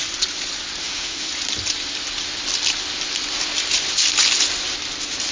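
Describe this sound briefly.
Iberian wolf cubs lapping water from a shallow stream: soft, irregular splashy clicks over a faint outdoor background.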